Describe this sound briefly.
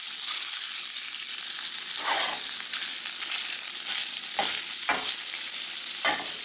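Bacon and crumbled pan sausage sizzling in their own grease in a stainless steel skillet, with a steady frying hiss. A metal spoon stirs and breaks up the meat, scraping and clicking against the pan many times.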